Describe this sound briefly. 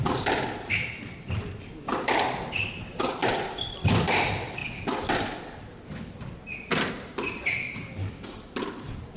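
A long squash rally.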